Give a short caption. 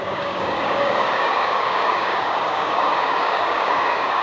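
Intercités passenger train of Corail coaches hauled by a BB 26000 electric locomotive passing at speed. The rolling noise of wheels on rail swells as it approaches, holds steady as the coaches go by.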